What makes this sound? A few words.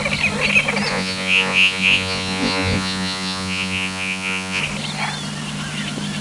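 goose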